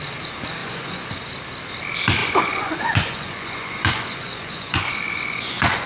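Hatchet chopping into a pine trunk: five sharp strikes, about one a second, starting about two seconds in. A steady high insect trill runs behind them.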